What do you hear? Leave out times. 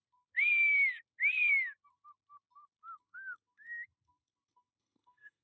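A person whistling.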